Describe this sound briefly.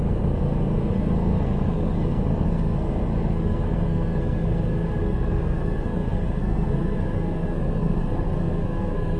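Helicopter in flight: steady engine and rotor noise, a heavy low drone with a faint high whine running through it.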